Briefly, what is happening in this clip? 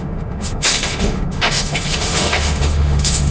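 Glass bangles clinking and small handling clicks and rustles as ingredients are worked over a steel plate, with a steady low hum underneath.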